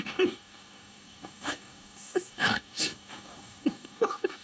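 A man laughing helplessly: a loud burst of laughter at the start, then wheezy, breathy gasps, and a run of short chuckles near the end.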